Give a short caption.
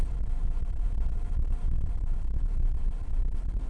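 Mercedes-Benz Unimog's engine running as the truck drives along a rough dirt track, heard from inside the cab as a steady, deep drone.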